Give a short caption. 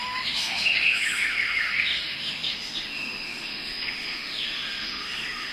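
Birds calling and chirping in a busy mix of short whistled chirps and rising-and-falling calls, over a steady high-pitched tone.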